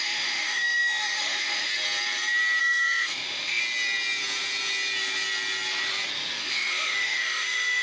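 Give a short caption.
Handheld angle grinder with its disc against a steel fence frame: a steady high whine with grinding hiss, easing briefly a few times.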